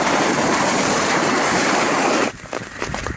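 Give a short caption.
Snow shovels scraping snow off concrete pavement in long continuous pushes.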